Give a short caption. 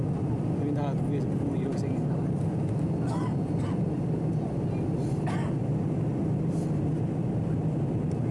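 Jet airliner cabin noise in flight: engines and airflow make a constant low drone, with a few faint clicks.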